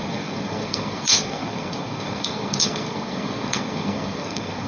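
Wood fire crackling under a pan of roasting chestnuts: a few sharp, scattered pops, the loudest about a second in.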